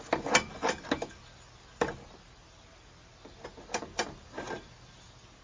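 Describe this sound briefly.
Small metal parts of a model boat's live-steam engine being handled and worked loose inside its wooden hull.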